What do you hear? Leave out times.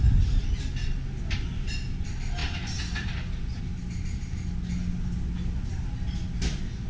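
Wind buffeting the microphone as a steady low rumble.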